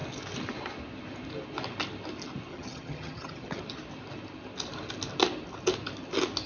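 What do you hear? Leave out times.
Close-miked eating sounds of fried fish and rice being eaten by hand.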